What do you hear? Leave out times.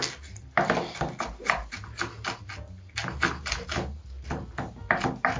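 Kitchen knife chopping dried fruit into small dice on a cutting board.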